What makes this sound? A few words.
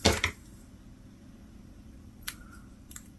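craft tools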